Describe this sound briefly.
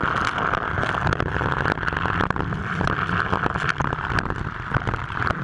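Water rushing and splashing around someone riding down a water slide, muffled through a GoPro's waterproof housing.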